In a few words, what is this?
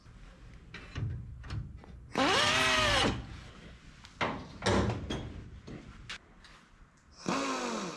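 power drill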